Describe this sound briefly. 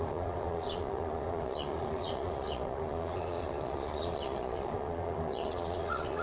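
Birds chirping.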